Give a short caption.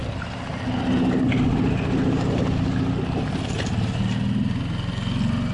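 Small Honda four-stroke outboard motor running steadily at low, trolling speed.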